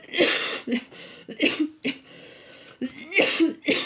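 A woman coughing four times into her fist, with the loudest coughs about half a second in and again a little after three seconds.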